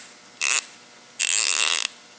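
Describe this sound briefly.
ICON 92-tooth 1/4-inch-drive stubby ratchet being swung back and forth by hand, its fine-tooth mechanism giving five short bursts of rapid clicking, the fourth a little longer than the rest.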